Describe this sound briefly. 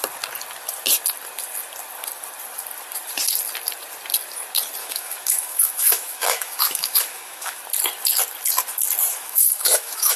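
Close-miked eating by hand: chewing mouthfuls of rice and paneer curry, with fingers squishing rice and curry together on the plate, heard as a run of irregular short clicks and smacks.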